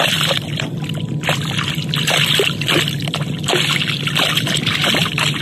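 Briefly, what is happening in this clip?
Shallow muddy seawater sloshing and splashing in uneven spells as an arm and a crowbar work down into a crab burrow under the water, with scattered scrapes and clicks.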